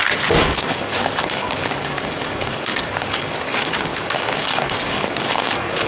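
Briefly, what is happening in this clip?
Plastic-wrapped foam meat trays being handled on a counter, the cling film crinkling.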